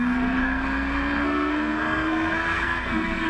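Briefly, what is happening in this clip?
Dwarf race car's engine heard from inside the cockpit at racing speed, its pitch climbing under throttle and dropping off into the corners several times over, with steady wind and road rush underneath.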